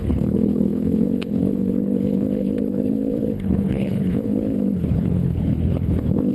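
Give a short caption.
Honda CRF450R dirt bike's single-cylinder four-stroke engine running hard close to the microphone, its pitch rising and falling again and again with the throttle.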